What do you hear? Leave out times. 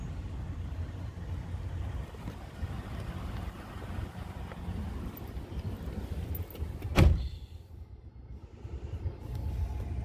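2012 Ford F-150's engine idling, a steady low rumble heard from inside the cab.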